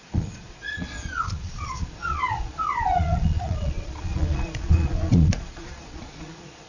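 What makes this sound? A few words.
animal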